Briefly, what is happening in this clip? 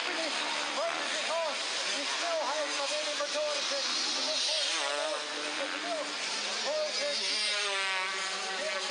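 Motocross bike engines revving, the pitch sweeping up and down repeatedly as riders accelerate and shift past on the dirt track.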